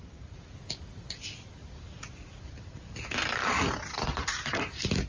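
A picture-book page being turned by hand: a soft paper rustle starting about halfway through, with a few light flicks as the page flaps over. A couple of faint ticks come before it.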